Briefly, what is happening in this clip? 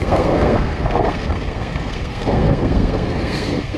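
Wind buffeting the microphone of a bike-mounted action camera as a downhill mountain bike rolls over a gravel trail, with the rumble of the tyres on loose dirt and occasional knocks from the bike.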